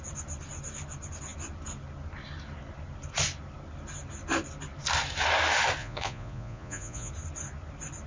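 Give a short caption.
Double-broad nib of a Nahvalur Nautilus fountain pen scratching softly across paper in short cursive strokes.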